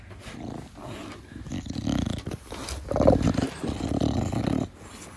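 English bulldog snorting and snuffling as it breathes close to the microphone, a run of rough, grunting breaths that are loudest about three seconds in. This is the noisy breathing typical of a short-nosed (brachycephalic) breed.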